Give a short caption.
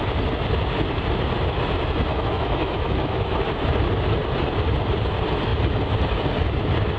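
Indian Railways WAP-4 electric locomotive and its passenger coaches passing at speed over a bridge.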